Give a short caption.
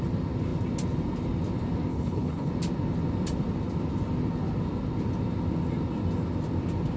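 Steady airliner cabin drone of engines and airflow, with a low hum and a fainter higher whine held throughout.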